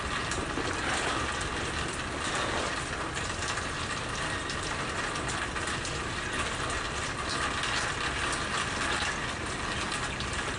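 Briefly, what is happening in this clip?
Steady rain falling on wet pavement and patio, an even hiss with scattered sharp drips.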